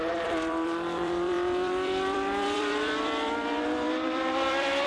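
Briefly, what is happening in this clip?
Turbocharged race car engine under hard acceleration.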